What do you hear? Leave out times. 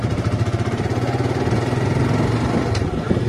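Motorcycle engine running at low road speed while riding, an even pulsing low note.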